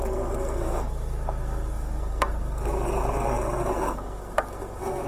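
Hardened O1 tool-steel boring bar tip being rubbed back and forth on a bench sharpening stone: a gritty rasping scrape in long strokes, with a few short pauses and light clicks. The tip's ground radius is being honed to shape. A steady low hum runs underneath.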